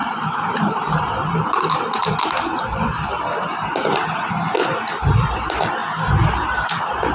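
Slate pencils bitten and crunched between the teeth: a quick run of sharp, crisp crunches about one and a half seconds in, then single crunches roughly once a second.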